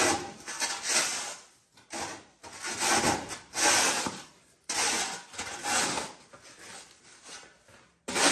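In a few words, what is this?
snow shovel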